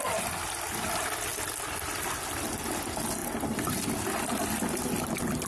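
Diluted liquid fertilizer poured from a bucket through the strainer into a backpack sprayer tank: a steady splashing pour, with a few small clicks near the end.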